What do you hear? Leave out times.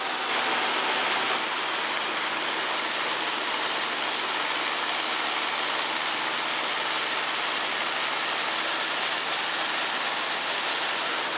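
Forage wagons unloading chopped corn silage: the wagon's conveyor chains and beaters run steadily under power, with a dense rushing hiss of silage pouring out.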